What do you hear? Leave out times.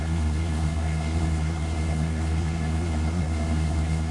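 Steady drone of a news helicopter heard from inside the cabin: an even hum of several steady tones over a noise bed.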